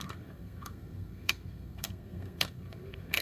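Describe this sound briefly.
Hand socket ratchet clicking as the bolts on an engine block-off plate are tightened down: scattered single clicks.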